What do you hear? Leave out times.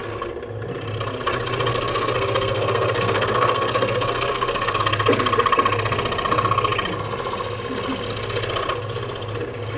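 Scroll saw running and cutting a dovetail into a small wooden board.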